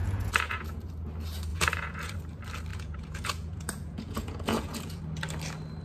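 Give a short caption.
Pens and stationery clicking and rattling as they are handled and taken out of a mesh zip pencil case onto a desk.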